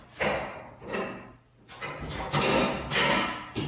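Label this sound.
handling noise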